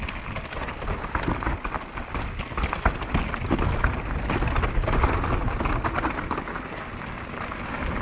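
Downhill mountain bike rolling fast over a loose, stony trail: tyres crunching on gravel and rocks, with a constant rattle of clicks and knocks from the bike, over a low rumble of wind on the microphone.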